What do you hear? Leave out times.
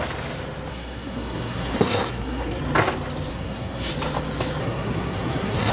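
Chain and weighted net line clinking and rattling against the boat's rail as a gill net is hauled aboard, in irregular clatters, over a steady hum of the boat's machinery.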